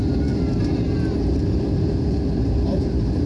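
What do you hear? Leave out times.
Steady, loud cabin noise of a jet airliner descending to land: the turbofan engines' rumble and rushing airflow, with a steady hum under it.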